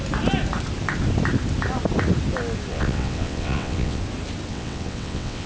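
Outdoor cricket-field ambience: wind rumbling on the microphone, distant players' voices calling, and a run of about nine sharp taps, roughly three a second, that stops about two and a half seconds in.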